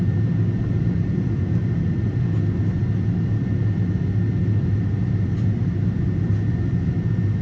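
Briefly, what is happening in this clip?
Steady cabin noise inside a Boeing 777-300 on descent: a low, even rumble of the engines and rushing air, with a faint steady whine above it.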